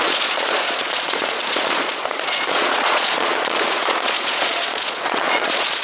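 Many fireworks and firecrackers going off at once: a dense, unbroken crackle of small pops and bangs.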